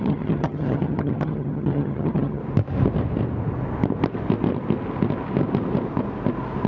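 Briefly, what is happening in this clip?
Aerial fireworks shells bursting in a dense, continuous barrage of rapid, overlapping bangs with no let-up.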